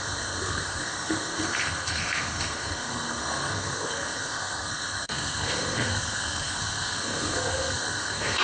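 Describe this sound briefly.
Steady hiss from the stovetop as oil heats in an aluminium pot and a lidded pot of water heats alongside.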